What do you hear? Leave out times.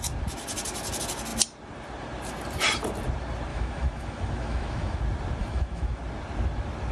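Close-miked handling noise of scale-model work: hands rubbing and brushing over a cutting mat.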